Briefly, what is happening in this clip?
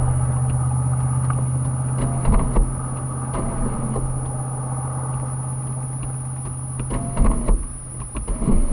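A stopped car's engine idling with a steady low hum.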